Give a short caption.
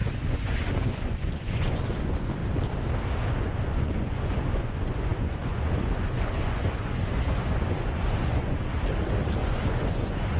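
Loud, steady wind rushing and buffeting over the microphone of a camera on a Kawasaki Ninja 250 moving at road speed, with a few brief stronger gusts.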